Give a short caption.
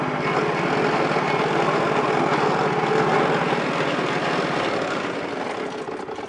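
Motor of a sugarcane juice press running steadily while cane stalks are crushed through its rollers.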